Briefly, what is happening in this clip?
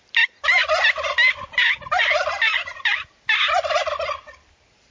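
Tom turkeys gobbling.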